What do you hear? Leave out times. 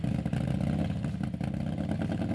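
Custom 2022 Harley-Davidson Road Glide's 131-cubic-inch V-twin running through a Burns Stainless bagger exhaust.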